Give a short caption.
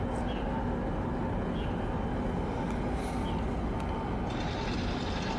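Steady low engine rumble.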